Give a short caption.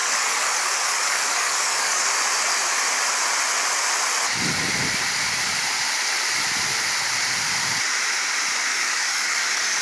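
Creek water rushing over rock ledges and a small waterfall splashing down into a pool, a steady, even rush of running water.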